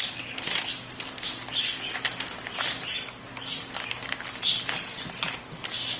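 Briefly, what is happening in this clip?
Irregular rustling and small clicks of hands working wiring and a plastic connector into an air suspension pump over newspaper, with a faint steady low hum underneath.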